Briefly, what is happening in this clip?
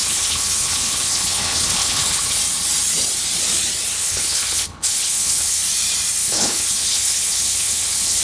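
A high-pressure washer jet is blasting water onto the steel spiked roller of a farm implement: a loud, steady hiss with a low hum underneath.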